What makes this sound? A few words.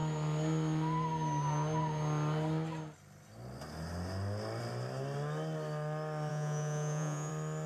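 diesel engine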